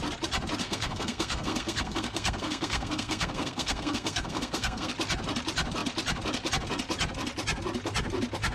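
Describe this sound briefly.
Old stationary diesel engine running steadily on a tubewell, with a rapid, even beat that does not change.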